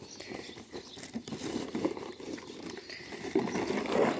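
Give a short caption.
Plastic bottles and carrier bags crinkling and rustling as a bag of recycling is handled.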